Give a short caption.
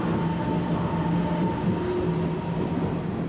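Taiwan Railways EMU700 electric multiple unit pulling out and running past, with a steady electric whine and the rumble of its wheels on the rails.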